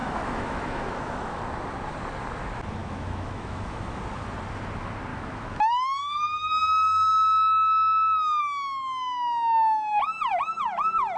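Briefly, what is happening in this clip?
Emergency vehicle sirens in traffic. First a fire engine's siren, a fast yelp that changes to slow rising and falling wails.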